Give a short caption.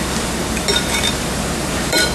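A few light clinks of ceramic tableware: a small sake cup set down on the counter and chopsticks tapping against a ceramic sashimi plate.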